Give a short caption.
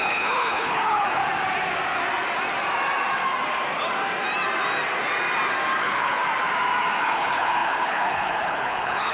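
Spectators in a large sports hall talking and calling out all at once: a steady hubbub of many overlapping voices, with a few high shouts standing out now and then.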